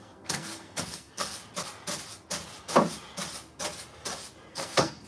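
Broom sweeping dirt across a school bus floor: short scraping strokes at about two a second.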